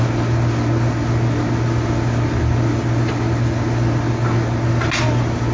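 A steady low mechanical hum, with one sharp knock about four and a half seconds in.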